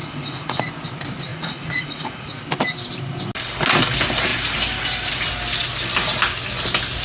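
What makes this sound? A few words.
kitchen utensils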